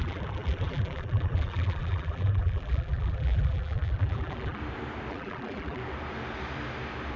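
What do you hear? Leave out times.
Airliner engines running, a steady rumble and whine.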